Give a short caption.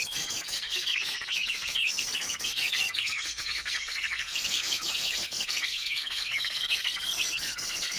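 Loud, dense chorus of many overlapping sooty-headed bulbul calls, chattering without a break.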